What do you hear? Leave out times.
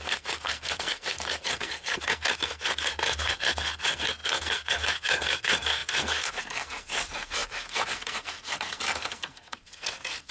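Dry palm fronds crackling and rustling as they are handled and stripped.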